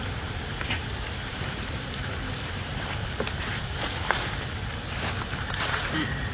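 Insects trilling in the undergrowth: a high, steady buzzing note that comes in separate bursts, each lasting from half a second to about a second and a half, with a few faint clicks in between.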